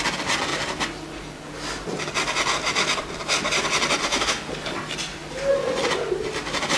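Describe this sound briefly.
A paintbrush scrubbing oil paint across a stretched canvas in quick, rasping back-and-forth strokes, coming in three spells with short pauses between.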